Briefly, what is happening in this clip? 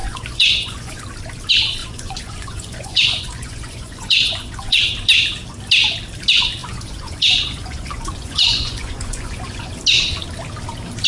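Brazilian tanager calling.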